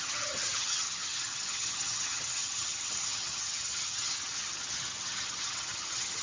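Chicken mince and spices sizzling steadily in hot oil in a wok.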